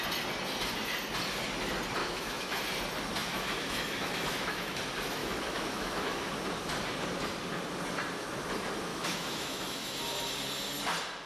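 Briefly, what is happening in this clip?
Driverless electric Mail Rail trains on the Post Office Railway's 2-foot-gauge track running past the platform, with a steady rumble and clatter of wheels on rail.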